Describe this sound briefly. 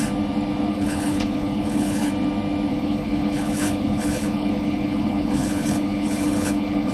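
Thiers Issard straight razor scraping through lathered stubble in many short, irregular strokes, over a steady low hum.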